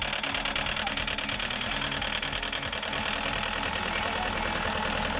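Cat skid steer loader's diesel engine running steadily up close, with a fast, even firing pulse, just after catching on a hard cold start in freezing weather.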